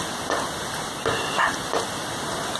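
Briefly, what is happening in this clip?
Close-microphone ASMR sounds.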